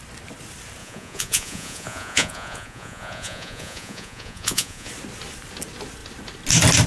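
Manual typewriter. A few faint, scattered clicks, then about seven seconds in a fast run of keystrokes lasting nearly two seconds, followed by a couple of single strikes.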